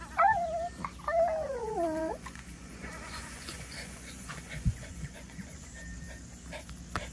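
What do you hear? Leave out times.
Small dog whining in wavering, high cries, complaining at being left behind.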